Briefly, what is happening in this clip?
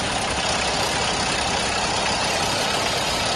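Turbocharged Mack diesel engine of a 2000 Mack CH613 dump truck idling steadily.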